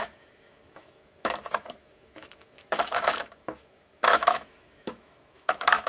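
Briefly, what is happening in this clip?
Small toys knocking and rattling against a hard plastic toy jeep as they are handled and put into it.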